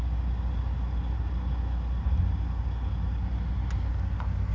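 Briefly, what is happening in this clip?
Low, steady rumble of a vehicle engine running.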